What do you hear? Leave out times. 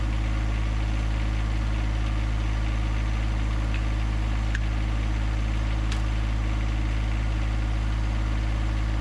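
Compact diesel tractor engine idling steadily, a constant low drone that does not change.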